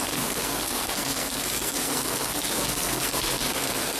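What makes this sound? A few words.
rain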